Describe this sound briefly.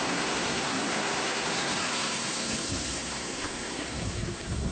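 Ocean surf: waves breaking and washing in, rising and falling in several loud surges.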